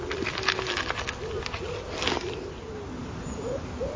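A bait spoon stirring through a bucket of boilies, pellets and sweetcorn, clicking and rattling for the first two seconds or so. Through this a pigeon coos over and over in short rising-and-falling phrases.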